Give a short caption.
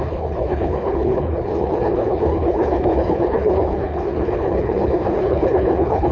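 Passenger coach of a Chu-Kuang express train running on the rails, heard from the rear car: a steady wheel-on-rail rumble with clickety-clack.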